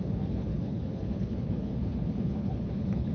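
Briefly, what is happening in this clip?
Steady cabin noise of a jet airliner in flight: a low, even rushing drone with a faint steady hum above it.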